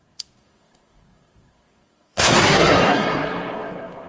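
A brief click, then about two seconds later a single very loud gunshot from an AR-15 rifle. It starts suddenly and dies away slowly in a long, rolling echo.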